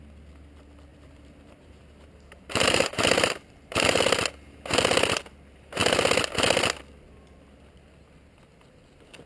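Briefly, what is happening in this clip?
Airsoft gun firing on full auto.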